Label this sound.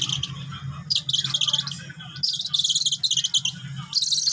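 eagle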